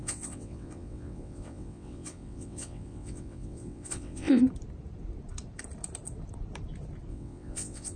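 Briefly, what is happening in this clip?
Green rosella cracking sunflower seeds in its beak: faint, irregular small clicks and crunches of husks splitting.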